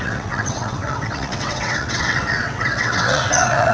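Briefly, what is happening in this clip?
Birds calling from trees and bushes: a run of short repeated notes and chirps.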